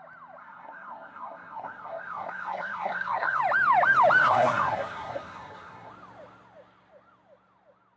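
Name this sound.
siren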